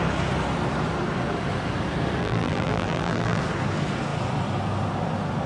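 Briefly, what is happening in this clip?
Motor traffic noise with a vehicle passing.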